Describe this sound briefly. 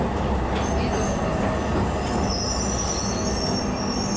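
ATM 4900-series Fiat Ferroviaria tram running slowly, heard from inside the car: a steady low rumble from the motors and the wheels on the rails.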